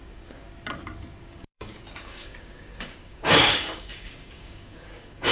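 Two short, loud rushes of breath about two seconds apart, as of someone blowing metal chips off a mini lathe's chuck.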